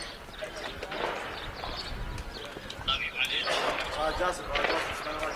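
Indistinct voices calling out, growing louder in the second half, over a low steady rumble.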